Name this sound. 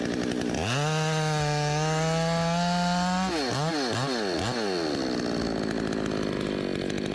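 chainsaw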